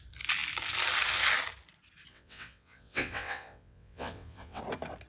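Small hard Nerds candies poured into a plastic robot-vacuum dustbin, rattling for about a second, followed by several sharp plastic clicks as the bin is handled.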